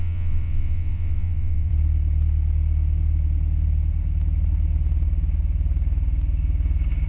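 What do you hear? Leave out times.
Off-road 4x4's engine idling with a steady low rumble, the vehicles waiting their turn on the trail.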